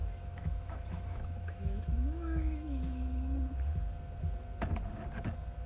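Steady electrical hum and low rumble of a webcam microphone. About two seconds in, a person makes a short hummed "mm" that rises and then holds, and a few light clicks follow about four and a half seconds in.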